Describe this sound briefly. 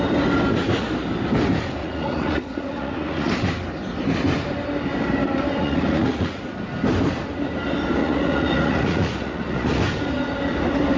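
Amtrak Auto Train autorack cars rolling past close by: steel wheels clacking over the rail joints in quick, uneven strokes, with steady tones running under the clatter.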